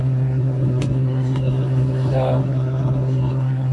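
Steady low drone of a moving tour bus heard from inside the cabin, engine and road noise at an even speed. A faint voice comes briefly about halfway through.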